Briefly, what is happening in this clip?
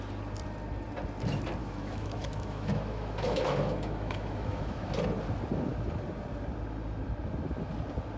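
Compact tractor engine running steadily as the front-end loader works, with scattered knocks and clunks.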